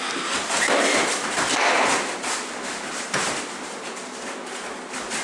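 Kickboxing strikes landing: a run of slapping thuds from gloves and kicks hitting, the loudest about a half and one and a half seconds in, with lighter taps between.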